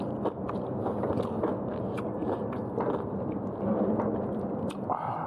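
A person chewing mouthfuls of cooked pork leg close to a clip-on microphone, a steady run of small wet mouth clicks over chewing noise.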